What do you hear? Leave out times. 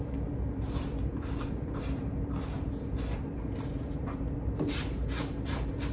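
Scattered rustling and light clattering of things being handled, over a steady low hum.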